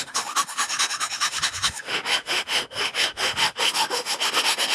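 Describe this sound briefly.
A handheld rotary tool with a small grinding stone runs against a steel blade, its whine rising and falling in pitch as it bears on the metal.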